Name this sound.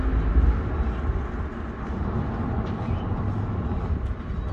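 footsteps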